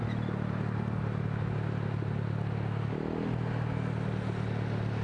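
Honda Vario 150 scooter's single-cylinder engine running steadily through an F2Racing CL Long aftermarket exhaust while cruising, a low steady hum over road noise, with a brief change in tone about three seconds in.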